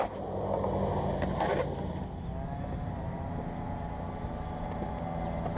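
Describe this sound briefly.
Skateboard wheels rolling on concrete with a steady rumble, broken by several sharp clacks of the board popping and landing.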